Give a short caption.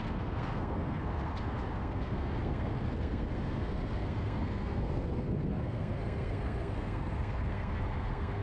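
Container semi-trailer trucks rolling past at close range: steady tyre noise and diesel engine sound from the heavy wheels and tractor units, unbroken throughout.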